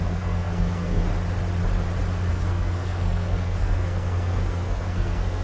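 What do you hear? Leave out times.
Railroad passenger coach in motion, heard from inside its open end vestibule: a steady low rumble of the car rolling on the track, with an even hiss over it.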